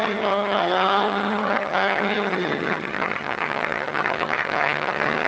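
A man's voice over an arena public-address system, drawn out and echoing as the bout's decision is announced, with crowd noise behind it.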